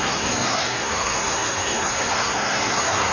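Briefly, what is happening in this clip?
Daduru Oya river in flood: a steady rush of fast-flowing floodwater.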